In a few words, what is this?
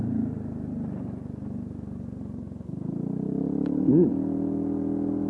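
scooter engine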